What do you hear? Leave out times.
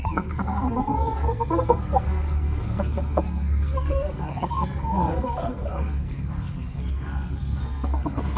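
A backyard flock of chickens clucking on and off as they feed, with many small clicks throughout.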